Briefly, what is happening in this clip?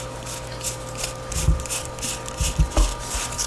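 A stack of 1992 Fleer baseball cards being flipped through and slid against each other by hand: a string of light card flicks and rustles.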